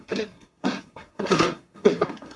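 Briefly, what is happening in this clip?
Hard plastic clunks and rattles from a Keurig K55 coffee maker being handled, its water reservoir being taken off and set back onto the brewer.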